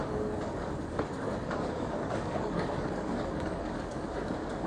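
Several excavators working a wreck site: a steady, heavy machine noise with a few scattered sharp knocks of metal.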